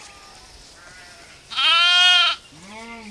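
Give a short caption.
Young farm animals bleating.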